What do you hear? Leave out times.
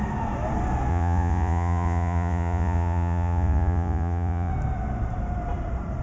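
Fire apparatus sirens wailing, slowly rising and falling in pitch.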